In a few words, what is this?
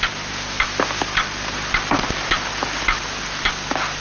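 wall clock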